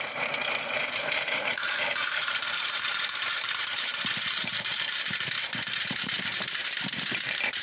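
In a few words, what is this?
marbles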